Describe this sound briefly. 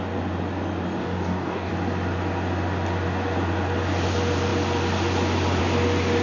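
Chichibu Railway electric commuter train pulling slowly into a station: steady running noise with a constant hum, growing gradually louder as it nears.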